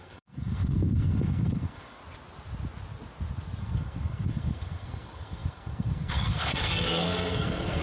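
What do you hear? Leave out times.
Citroën DS3's three-cylinder petrol engine running, heard from behind the car.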